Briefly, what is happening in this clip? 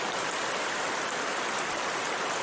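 Mountain river flowing: a steady, even rush of water that does not change.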